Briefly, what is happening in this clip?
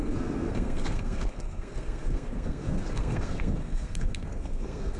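Mountain bike rolling fast down a dry dirt singletrack, with a constant clatter of knocks and rattles as it runs over bumps. Heavy wind rumble on the microphone runs under it.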